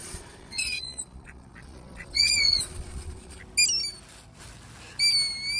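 A gull calling: four high, wavering squealing calls, the last one the longest.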